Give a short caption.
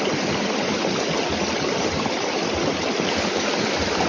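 Muddy water rushing steadily along an earthen irrigation ditch.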